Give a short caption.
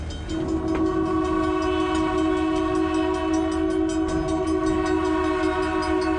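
GMD-1 diesel locomotive's horn sounding three blasts: a long one, a short one.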